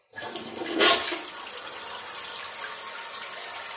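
1989 Kohler Wellworth toilet flushing with its siphon jet blocked. Water rushes in about a third of a second in, loudest about a second in, then settles into a steady rush as the water swirls around the bowl.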